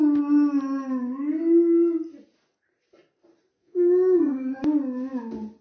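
Irish setter giving two long, wavering howl-like calls that sound almost like talking. The second call starts about three and a half seconds in and falls in pitch at its end.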